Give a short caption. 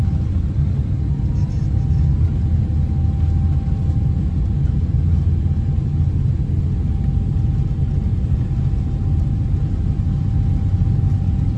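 Cabin noise of a Boeing 777-300ER on its takeoff roll: a loud, steady, deep rumble of the GE90 engines at takeoff power and the wheels on the runway.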